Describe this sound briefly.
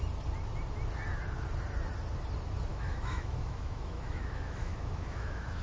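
Birds calling outdoors: a scatter of short chirps and quick gliding calls, over a steady low rumble.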